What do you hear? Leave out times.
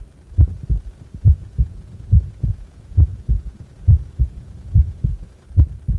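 Heart beating at rest.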